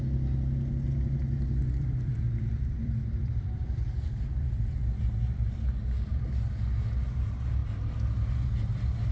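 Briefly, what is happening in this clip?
Rally cars and four-wheel drives idling and pulling away slowly in a convoy, a steady low engine rumble that swells as vehicles move off.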